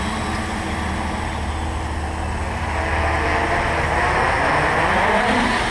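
Hexacopter's six NTM 2826 1000kv brushless motors spinning 9x4.7 propellers, a steady whir from the craft in flight, its pitch sliding up and down about two-thirds of the way through as the throttle changes during acro-mode manoeuvres.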